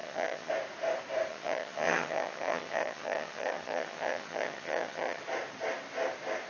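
Model steam locomotive's sound module chuffing in an even rhythm, about three chuffs a second, as it hauls its train.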